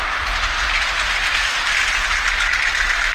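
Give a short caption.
Street ambience in a narrow town street.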